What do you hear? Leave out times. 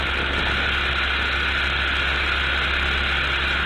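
Multiplex Funcopter's electric motor and propeller running steadily in flight, a constant whine heard close up from the onboard camera's microphone.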